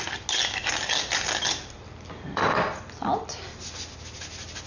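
Hand pepper mill grinding peppercorns: a fast run of dry rasping clicks, a pause with a short louder sound about two and a half seconds in, then fainter grinding again near the end.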